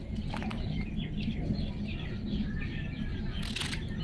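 Kitchen knife cutting through the stems of raw green bananas: two crisp cuts, the louder one near the end. Birds chirp throughout.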